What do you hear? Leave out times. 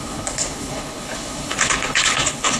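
Typing on a computer keyboard.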